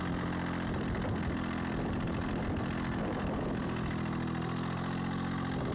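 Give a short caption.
Parajet paramotor's rotary engine running on the ground run-up, its propeller spinning.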